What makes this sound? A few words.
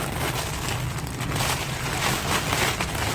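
plastic wrap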